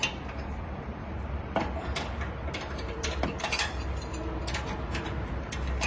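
Hand socket ratchet clicking in short, irregular runs as a bolt in a steel beam is turned, over a steady low hum.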